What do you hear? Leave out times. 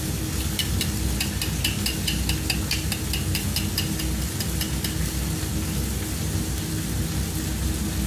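Food frying in a pan, a steady sizzle; the food is still frozen inside.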